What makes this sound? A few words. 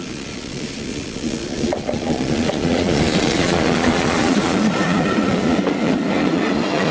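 steam train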